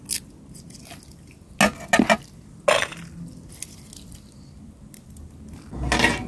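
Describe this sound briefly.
Knife tapping and scraping against a metal tray while a fish is cleaned, with scattered sharp clinks.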